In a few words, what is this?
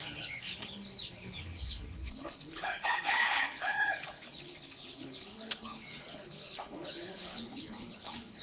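rooster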